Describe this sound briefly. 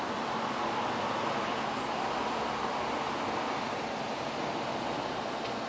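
Steady background hiss of room noise, even and unchanging, with no distinct events.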